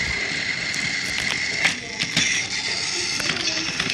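Battery-powered toy train (a Toby the tram engine model) running on plastic track: its small gear motor whirs with a steady high whine, with repeated clicks and clatter from the wheels on the track and points.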